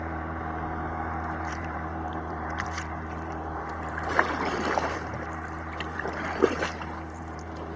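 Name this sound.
motorboat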